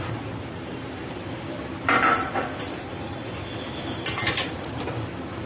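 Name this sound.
spatula in pan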